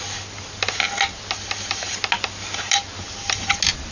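A cat rubbing its face against the corner of a wooden chair: a string of short, sharp clicks and light scrapes, about seven in all.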